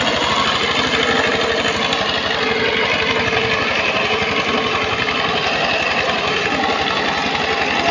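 Single-cylinder diesel engine of a power tiller running hard with a fast, even firing beat, pulling a heavily loaded trolley through mud.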